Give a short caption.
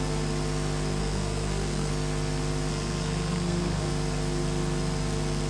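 Steady electrical hum over a layer of hiss: the background noise of the recording system, with no speech.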